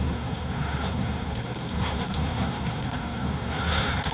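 Typing on a computer keyboard: light keystroke clicks in short scattered clusters with pauses between.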